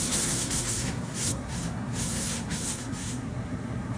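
A de-blued air-rifle barrel being scrubbed back and forth with a green abrasive pad: an uneven, stop-start hissing rub as the bare metal is polished.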